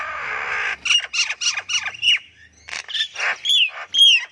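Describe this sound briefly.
Common myna calling: scattered short chirps build into quick runs of whistled, chattering notes.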